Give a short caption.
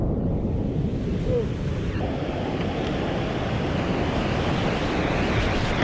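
River whitewater rushing and churning around a kayak running rapids, a loud steady roar.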